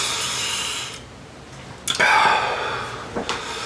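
A person breathing out hard through the mouth in long, breathy breaths, twice, with a weaker one near the end: panting against the burn of very spicy food.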